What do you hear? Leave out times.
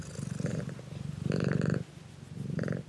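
Domestic cat purring.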